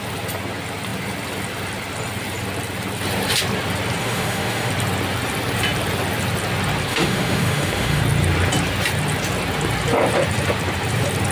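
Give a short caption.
Pot of soup simmering on a stove, a steady bubbling hiss, with scattered sharp metallic clinks of the pot lid being lifted and knocked against the stainless steel pot.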